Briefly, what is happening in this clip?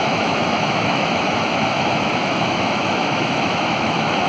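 Kuntala waterfall, white water tumbling down broad rock slabs into a pool, making a steady, unbroken rush.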